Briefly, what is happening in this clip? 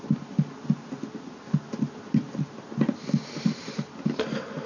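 Fingertips pressing and patting soft play dough flat against a tabletop.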